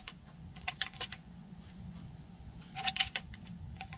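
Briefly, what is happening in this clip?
A series of sharp metallic clicks, some in quick groups of two or three, from a Springfield Model 1884 trapdoor rifle's action being worked: the hammer and the hinged breechblock being handled to load a round.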